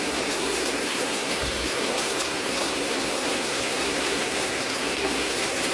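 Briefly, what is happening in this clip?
Heavy rain falling steadily: a dense, even hiss with scattered ticks of individual drops.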